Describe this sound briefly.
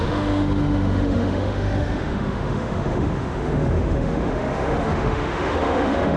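Street traffic noise, a steady rumble of passing vehicles.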